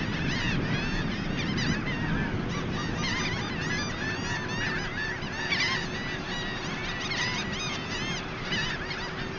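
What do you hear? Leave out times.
Dense chorus from a huge flock of shorebirds, ruddy turnstones and red knots, with countless short calls overlapping without a break.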